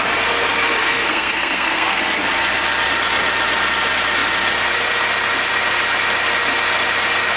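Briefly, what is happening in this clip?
Tajfun XE 10 sawdust extractor fan running steadily, drawing air and sawdust through a clear spiral hose.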